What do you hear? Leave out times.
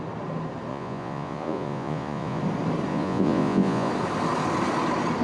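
CrossCountry Class 170 Turbostar diesel multiple unit pulling out of the station.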